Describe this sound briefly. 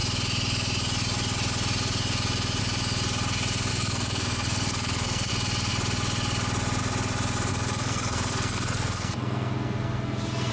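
Air plasma cutter cutting thin steel plate, a steady hiss of air and arc over a steady machine hum.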